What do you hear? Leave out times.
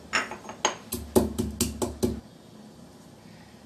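Green cardamom pods being pounded in a white stone mortar with a stone pestle.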